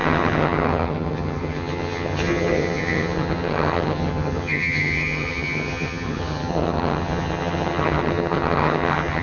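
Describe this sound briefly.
Electric go-kart running at speed, heard from a camera on the kart: a steady rumble with wind on the microphone, and a few short high squeals through the corners.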